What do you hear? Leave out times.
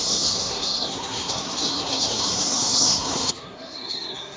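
Backyard songbirds chattering and calling in a dense, continuous high-pitched chorus over a steady background hiss.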